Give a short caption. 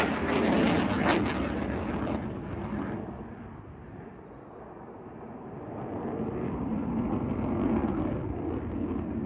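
Fighter jet's engine noise in a display flight, swelling and fading several times as the jet passes and turns.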